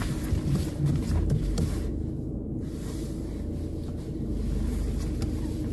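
Car engine running at low speed while manoeuvring, a steady low hum heard from inside the cabin, with a few light clicks in the first couple of seconds.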